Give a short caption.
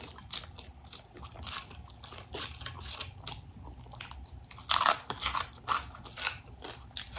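Close-miked biting and chewing of crunchy food, a loaded hot dog with crunchy chip toppings.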